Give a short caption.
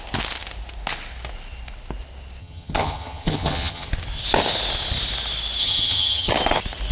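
Consumer fireworks going off: repeated bangs, pops and crackles of firecrackers and aerial shells, with several whistles falling in pitch.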